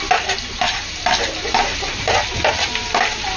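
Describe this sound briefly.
Minced garlic sizzling in hot oil and butter in a metal wok.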